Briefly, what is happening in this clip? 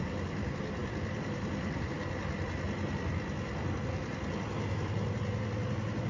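Scania DC09 five-cylinder diesel engine of a Scania K250 UB city bus, heard from inside the bus. It runs steadily, and its engine note changes a few times.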